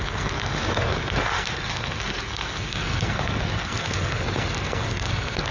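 Small open wood fire crackling under a flat cooking stone: a steady hiss with scattered sharp pops, the loudest pop near the end.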